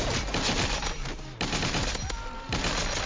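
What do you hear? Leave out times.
Nerf Ultra Speed motorized blaster firing in rapid full-auto bursts.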